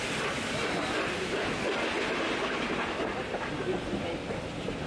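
Pullman coaches rolling past close by, their wheels clattering steadily over the rail joints.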